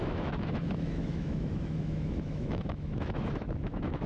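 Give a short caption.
Benelli 600i inline-four motorcycle engine running at a steady cruise, its note holding nearly level with small shifts in pitch, under heavy wind rush on a helmet-mounted microphone.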